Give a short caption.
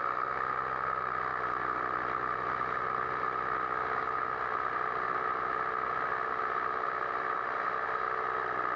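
Powered paraglider's paramotor engine running steadily, its pitch wavering slightly at times.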